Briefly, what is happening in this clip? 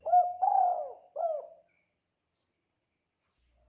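Spotted dove cooing: about six phrases, each of four or five quick coos that rise and fall in pitch, with short pauses between phrases.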